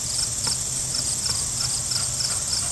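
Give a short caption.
Steady chorus of insects, a high buzzing drone with an even, repeating pulse.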